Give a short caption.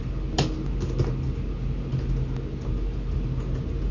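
Typing on a computer keyboard: irregular runs of keystrokes throughout, over a steady low hum.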